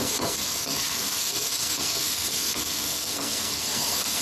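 Chicken, tomatoes and onions sizzling in oil in a non-stick karahi while a wooden spoon stirs them, with sharp knocks and scrapes of the spoon against the pan every second or so, two louder ones right at the start.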